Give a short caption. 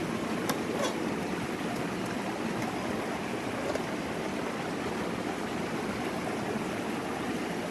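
Shallow rocky stream flowing steadily, with a few faint clicks.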